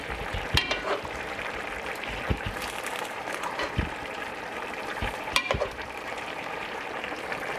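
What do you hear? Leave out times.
Metal kitchen tongs clinking against pot rims several times as smoked turkey pieces are moved from one pot to another, over the steady bubbling and sizzle of a pot simmering on the stove.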